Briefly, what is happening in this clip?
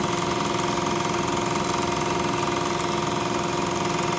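An 8mm film projector running: a steady mechanical whir with a fast, even flutter and a few held tones. Regular 8mm film carries no sound, so this is the projector heard during the film transfer.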